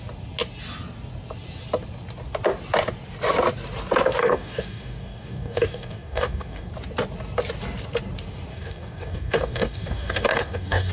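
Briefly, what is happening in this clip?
Sharp box cutter slicing and scraping through a mud flap to notch out its slot, in short irregular cuts with scattered clicks and knocks as the flap is handled.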